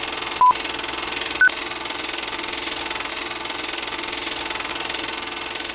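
Film-leader countdown beeps: short tones about once a second, two at one pitch and then a higher final beep about one and a half seconds in, over a steady hiss.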